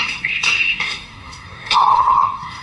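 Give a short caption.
Zebra dove cooing.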